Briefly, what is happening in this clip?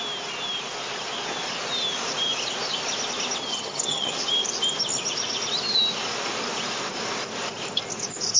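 Outdoor ambience of birds chirping and insects buzzing. Strings of small high chirps run over a steady hiss.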